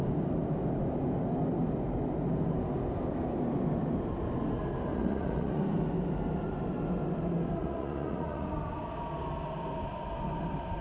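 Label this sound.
metro train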